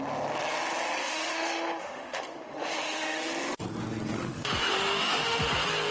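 Modified car engines revving and running, the pitch rising and falling, with the sound changing abruptly twice as one car gives way to another.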